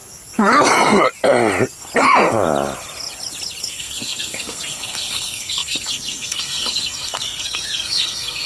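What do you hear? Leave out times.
A flock of young chickens calling around their feeder.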